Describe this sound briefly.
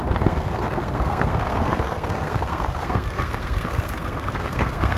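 Steady wind rush over the microphone and road noise from an electric motorcycle being ridden at speed in its high power mode.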